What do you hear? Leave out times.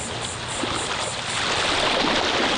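Insects chirping in a high, rapid, even pulse.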